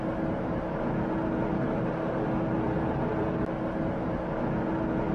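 Steady in-car engine and road noise picked up by a dash camera, with a constant hum over it.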